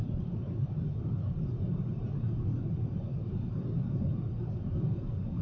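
Steady low rumble of a Boeing 777-300ER's cabin in flight: engine and airflow noise, even and unchanging.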